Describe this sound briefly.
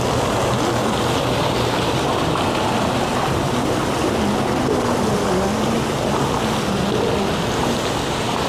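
Steady rush and patter of water falling from a ceiling rain-curtain fountain and splashing into its pool.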